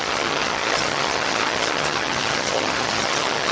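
Small waves breaking and washing up a pebble beach: a steady rushing wash of surf.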